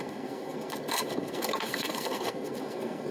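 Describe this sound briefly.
Flat paintbrush scraping and dabbing acrylic paint onto a plastic milk jug, with scattered short scratchy strokes, taps and clicks from handling the jug over a steady low hiss.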